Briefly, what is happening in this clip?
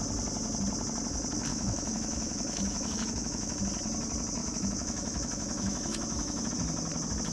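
Small boat engine idling steadily while it warms up before setting off, with a constant high-pitched drone above the low pulsing.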